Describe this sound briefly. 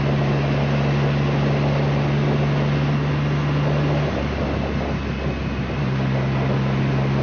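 Triumph Rocket 3 R's inline-three engine running at steady cruising revs under way, with wind and tyre noise.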